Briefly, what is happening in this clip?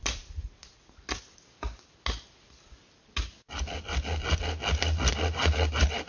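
A few sharp wooden knocks.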